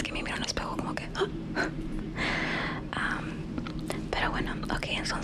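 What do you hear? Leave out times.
A woman whispering in Spanish close to the microphone.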